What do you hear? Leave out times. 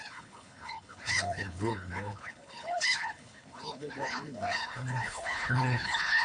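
A large flock of snow geese calling.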